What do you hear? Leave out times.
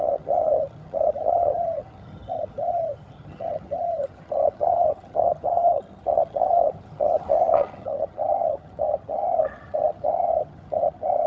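Spotted dove giving its rapid 'gù' cooing.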